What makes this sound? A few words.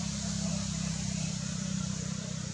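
engine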